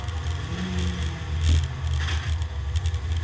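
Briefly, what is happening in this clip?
Porsche 924 race car's engine heard from inside the cabin as the car slows for a corner.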